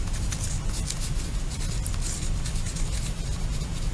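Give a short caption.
A wooden pencil writing on a paper workbook page: a continuous run of short, irregular scratching strokes as words are written out.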